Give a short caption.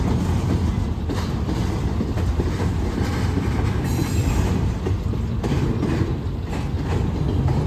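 Double-stack container cars of a freight train rolling past, a steady low rumble with the wheels clicking over the rail joints. A few brief high-pitched wheel squeals rise over it.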